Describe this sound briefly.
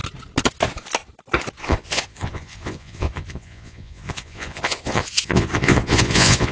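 Plastic housing and small metal parts of a BYD Atto 3 battery contactor block being taken apart by hand on a wooden workbench: irregular clicks, knocks and scrapes as covers are unclipped and parts handled.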